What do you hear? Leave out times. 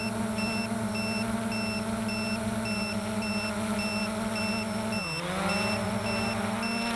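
Model aircraft's motor and propeller heard from a camera on board.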